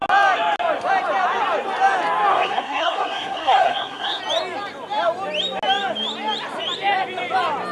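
Several people's voices shouting and chattering at once, indistinct and overlapping, some calls rising sharply in pitch.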